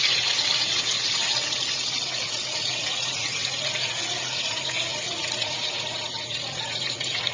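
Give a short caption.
Chicken pieces sizzling as they fry in hot oil in a pan.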